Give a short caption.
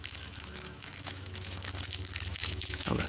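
Plastic toy packaging being crinkled and torn open by hand.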